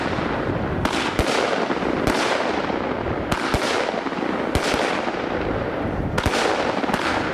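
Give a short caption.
Weco Rockstar firework battery firing a long, rapid sequence of shots.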